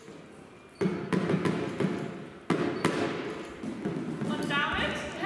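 Drumsticks striking a large exercise ball, a few hard thuds echoing in a sports hall, the two loudest about half a second in and about two and a half seconds in, followed by voices near the end.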